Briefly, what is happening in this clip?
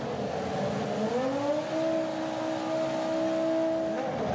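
Williams FW14 Formula 1 car's Renault V10 running on warm-up in the garage.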